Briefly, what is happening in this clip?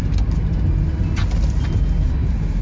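Van driving along a country road, heard from inside the cabin: a steady low engine and road rumble, with a few faint clicks.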